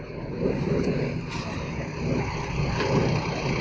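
Road traffic: a motor vehicle's engine running, with a steady rumble. A few light clicks come from small phone parts being handled.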